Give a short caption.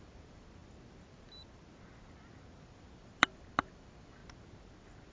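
Three sharp clicks.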